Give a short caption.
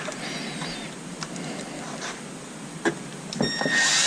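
Cordless drill-driver running screws into an aluminium cover.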